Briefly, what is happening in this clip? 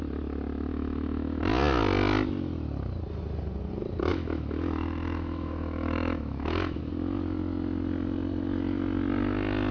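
Honda XRE 300's single-cylinder engine running under way, revving up and down with the throttle.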